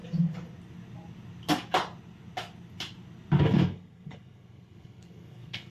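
A few sharp clicks and knocks, the loudest a thump about three and a half seconds in, over a low steady hum.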